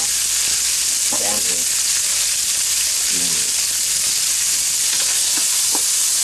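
Stir fry sizzling steadily in a wok over high heat, with a couple of sharp clicks near the end.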